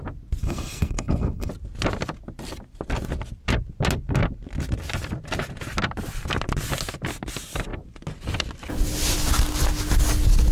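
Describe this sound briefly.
Scattered soft taps and clicks.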